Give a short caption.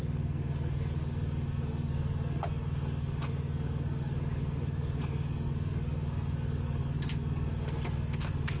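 Steady low drone of a semi-truck's diesel engine idling, heard inside the cab.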